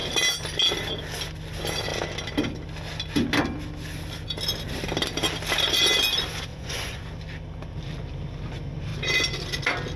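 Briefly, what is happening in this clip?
Steel tow chain and J-hooks clinking and clanking as they are handled and hooked to the underside of a truck: an irregular run of metallic clinks and knocks over a steady low hum.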